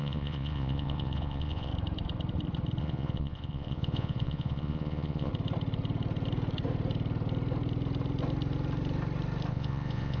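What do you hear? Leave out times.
Car engine running while driving, its pitch stepping up and down several times as the speed changes, over steady road noise.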